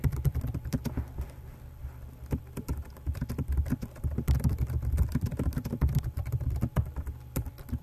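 Typing on a computer keyboard: an uneven run of quick key clicks, thinning out briefly about one and a half seconds in before picking up again.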